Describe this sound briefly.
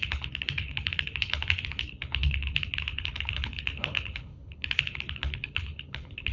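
Typing on a Monsgeek M1 aluminium mechanical keyboard fitted with lubed Gateron Milky Yellow Pro linear switches, modded stabilizers and CRP Cyrillic R3 keycaps.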